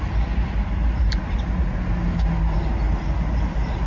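Steady low rumble of a car heard from inside its cabin, with a faint click about a second in.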